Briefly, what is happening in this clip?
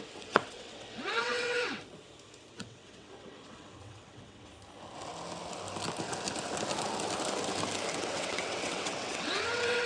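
Märklin miniclub Z-gauge model trains running on the layout: a steady, rattling whir of tiny motors and wheels on the track, rising and falling as trains pass.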